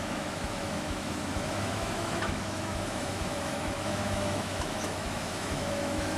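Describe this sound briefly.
Komatsu PC200 hydraulic excavator's diesel engine running steadily under load as it digs and swings, with a tone that rises and falls over the low drone.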